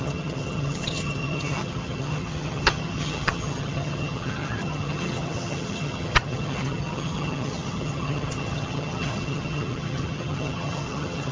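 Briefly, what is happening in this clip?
Steady drone of a jet airliner cabin, engine and air-conditioning noise with a thin constant whine above it, and a couple of faint clicks.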